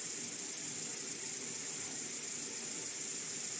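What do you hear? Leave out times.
CIL-SP-C toilet paper and kitchen towel making machine running steadily: a constant mechanical hum with a steady high-pitched whine over it.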